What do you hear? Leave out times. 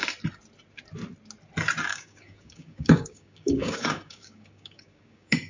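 Thick tuna fritter batter being stirred and folded with a metal utensil in a glass bowl: wet squelching strokes in irregular bursts, with a couple of sharper clicks.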